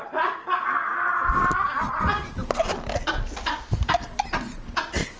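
Laughter and a held cry from a person, then from about a second in, repeated thumps, knocks and rubbing as the camera is picked up and moved about.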